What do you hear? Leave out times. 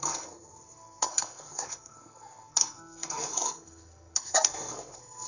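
Metal tongs and a ladle clinking and scraping against a large stainless steel stockpot as sauce-coated rice noodles are tossed.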